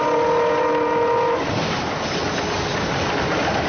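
The horn of an Alco WDM3A diesel locomotive, heard from inside the cab, sounding a steady chord that cuts off abruptly about one and a half seconds in. After it, the locomotive's diesel engine running and its wheels rattling over the track fill the cab.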